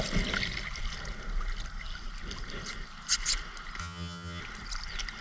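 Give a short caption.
Water gurgling and sloshing around the camera during a dive, with a couple of sharp clicks.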